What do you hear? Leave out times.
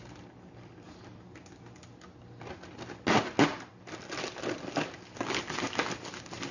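Clear plastic bag of seasoned cut potatoes and flour crinkling as it is handled and closed.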